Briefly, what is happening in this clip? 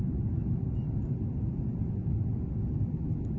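Steady jet airliner cabin noise in flight: engine and airflow noise heard from inside the cabin by a window seat.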